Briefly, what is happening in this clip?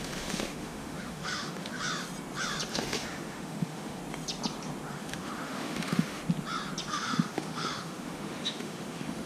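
Digging knife cutting and scraping into grassy soil as a deep target is dug.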